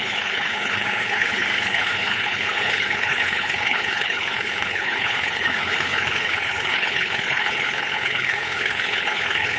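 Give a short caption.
Small Farmall tractor's engine running steadily under heavy load as it drags a weight-transfer pulling sled slowly down the dirt track.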